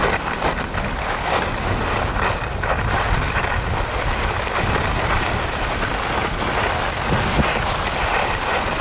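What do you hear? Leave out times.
Skis sliding and scraping over packed, groomed snow, with wind rushing over the microphone.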